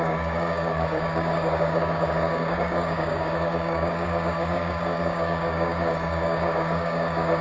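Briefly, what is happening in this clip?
Blade 350QX quadcopter's four brushless motors and propellers buzzing steadily in flight, heard from the camera on board. The pitch rises briefly.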